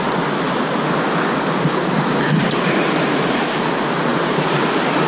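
Steady rush of a shallow, fast-flowing creek. A small bird sings high thin notes about half a second in, running into a fast trill of about a dozen notes that stops near the middle, with a soft thump about halfway through.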